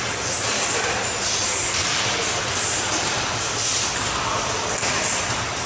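A man breathing hard through a max-rep set of goblet squats with a heavy dumbbell, a loud breath about once a second, over a steady low hum.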